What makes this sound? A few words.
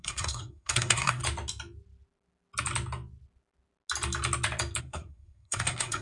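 keyboard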